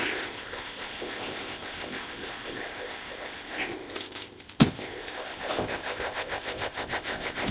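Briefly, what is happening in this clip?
A baren rubbed in quick circles over the back of damp printing paper on an inked engraving block: a faint, even, scratchy rubbing in rapid repeated strokes.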